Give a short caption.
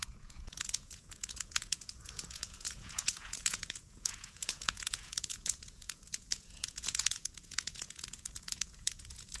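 Wood campfire crackling and popping, a dense run of sharp snaps over a steady low rumble.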